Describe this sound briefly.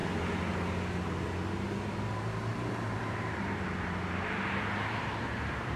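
Lamborghini Sián FKP 37's V12 engine running at low revs.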